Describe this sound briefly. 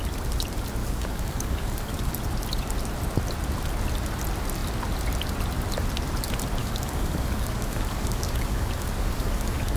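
Steady rain falling.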